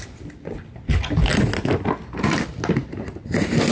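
A plastic candy bag crinkling and rustling as it is handled, in short irregular crackles starting about a second in.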